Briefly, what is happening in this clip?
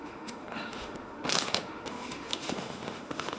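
Packaging being handled.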